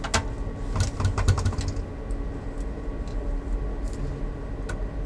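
Hand screwdriver driving screws into a monitor's sheet-steel chassis, giving a sharp metal click, then a quick flurry of ticks about half a second in, and a couple more near the end, over a steady background hum.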